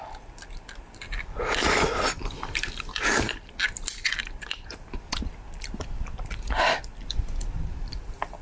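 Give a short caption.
Close-miked chewing and sucking of beef bone marrow, the mouth pressed to the cut end of the bone, in irregular wet bursts with many small clicks.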